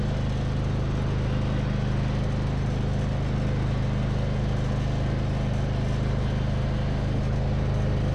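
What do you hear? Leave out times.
Riding lawn mower's small gasoline engine running steadily while the mower is driven across the grass.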